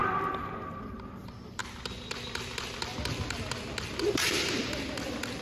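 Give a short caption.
Kendo kiai.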